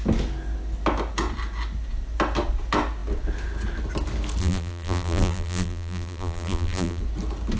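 Hand screwdriver driving a screw through a dishwasher's metal mounting bracket into the underside of a countertop: irregular small clicks and scrapes as the screw is turned.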